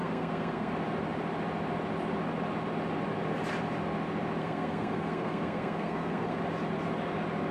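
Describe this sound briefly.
JR 205 series electric train standing at a station, its onboard machinery giving a steady hum with several steady tones.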